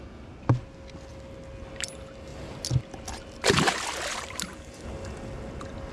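A few knocks and clicks of handling on the water, then a loud splashing rush of water lasting about a second, about three and a half seconds in. A faint steady tone comes in around the same time and holds.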